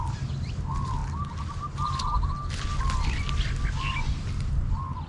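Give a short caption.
A bird calling over and over in short notes that rise and fall in pitch, some spaced out and some in quick runs of three or four, over a steady low rumble.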